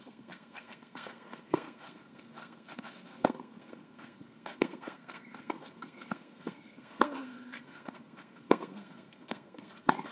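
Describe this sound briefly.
Tennis rally on a clay court.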